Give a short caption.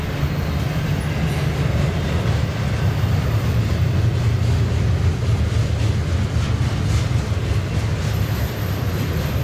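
Double-stack intermodal container train rolling past: a steady low rumble of well-car wheels on the rails.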